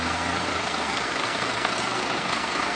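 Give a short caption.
Semi-trailer truck's diesel engine idling: a steady low hum under an even rushing noise.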